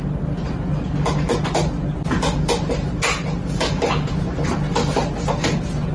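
A fork clicking and scraping against a bowl in quick, uneven strokes as eggs are beaten by hand, over a low steady hum.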